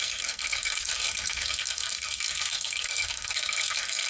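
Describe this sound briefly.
Mustard seeds sizzling and crackling in hot oil in a pressure cooker, a dense steady crackle of many fine pops as the seeds splutter for a tempering.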